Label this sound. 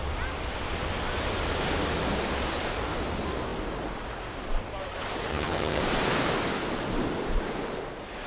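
ocean surf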